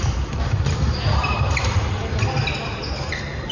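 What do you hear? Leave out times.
Badminton rallies in a large echoing sports hall: sharp racket strikes on the shuttlecock.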